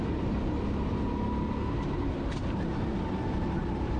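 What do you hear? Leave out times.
Racing kart engine running continuously at race speed.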